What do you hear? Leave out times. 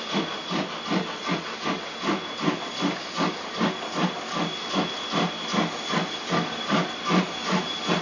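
C58 steam locomotive working hard up a steep grade.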